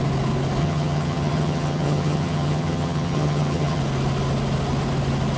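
Robinson R44 helicopter in steady cruising flight, heard from inside the cabin: its six-cylinder Lycoming piston engine and rotor make an even, unchanging drone with a strong low hum under a wash of noise.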